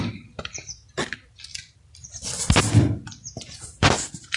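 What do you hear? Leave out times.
Domestic cat meowing.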